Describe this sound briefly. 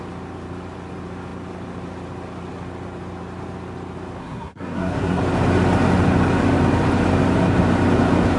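A boat's motor running steadily at a constant pitch.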